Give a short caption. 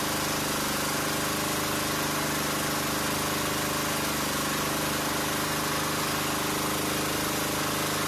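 Small single-cylinder air-cooled diesel engine on a portable material hoist, running steadily with an even clatter while the hoist's bucket is worked up and down the mast.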